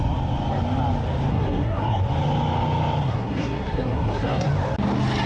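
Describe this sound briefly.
Off-road race truck engines revving up and dropping off again and again as they run a dirt course, with voices in the background.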